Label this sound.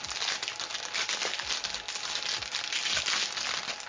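plastic wrap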